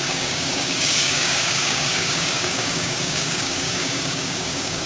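Small freshwater shrimp sizzling as they fry in hot mustard oil in a kadai, a steady hiss that gets louder about a second in.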